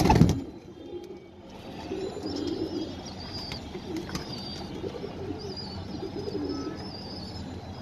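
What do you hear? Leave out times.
Domestic pigeons cooing over and over while feeding on grain in a loft, with faint higher chirps.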